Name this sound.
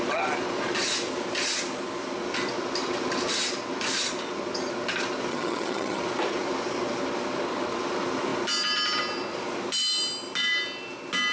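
hammer on anvil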